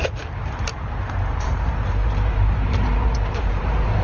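A car engine idling with a steady low rumble, with a few light clicks of hand tools over it.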